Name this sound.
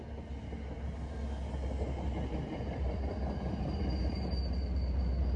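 train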